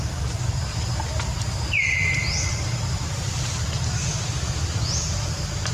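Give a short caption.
Wild birds calling.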